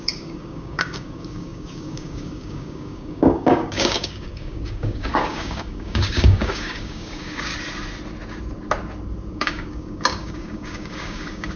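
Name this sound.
plastic packaging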